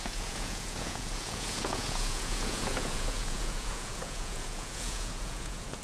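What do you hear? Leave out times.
Wood embers hissing and crackling under whole lambs roasting on spits, with a few sharp pops. Liquid poured over the meat sizzles as it drips onto the hot coals.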